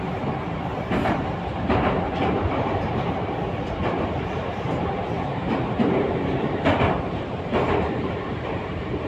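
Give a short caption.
Running noise inside an 81-722.1 metro car travelling through the tunnel: a steady rumble of wheels and tunnel, with occasional clacks as the wheels cross rail joints.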